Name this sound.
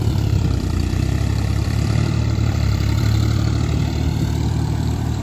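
tractor engine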